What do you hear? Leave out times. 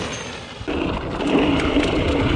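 Mountain bike riding fast down a dirt trail: tyres rolling and scraping over dirt, with rattling and wind on the camera microphone.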